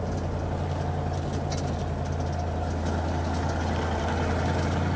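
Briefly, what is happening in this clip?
MAN KAT1 truck's diesel engine running under way on a gravel track, its low note shifting up and down in steps a few times, over steady tyre noise with small gravel clicks.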